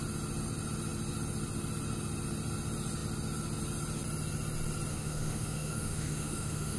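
Steady hiss with a low hum from a frying pan of oil on the stove, then louder sizzling about four and a half seconds in as a breaded potato roll is laid into the hot oil.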